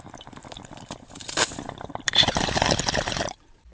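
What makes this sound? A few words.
bong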